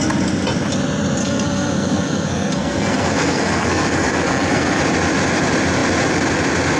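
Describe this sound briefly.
Heavy diesel equipment engines running steadily: the excavator and the self-loader truck with its hydraulics.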